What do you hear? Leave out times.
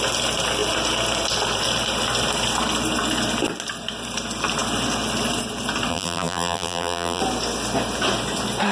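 Fish fillets frying in oil in a skillet: a steady sizzle with a light crackle of small pops.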